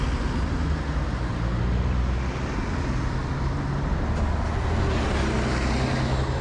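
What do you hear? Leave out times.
Steady road traffic, vehicles passing on a busy road in a continuous low rumble.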